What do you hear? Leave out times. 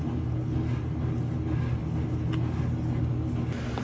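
Steady low mechanical hum, like a running fan, with a few light clicks and taps.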